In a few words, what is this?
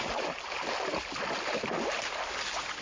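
water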